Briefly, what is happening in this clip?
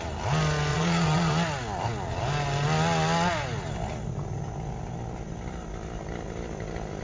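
Chainsaw engine running.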